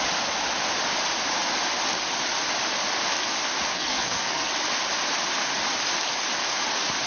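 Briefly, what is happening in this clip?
Whitewater of a small forest river rushing over rocks.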